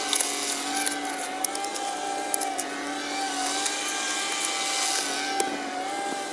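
Steady drone of an engine running, its pitch wavering slightly, with the scrape and click of a shovel digging into soil during the first half.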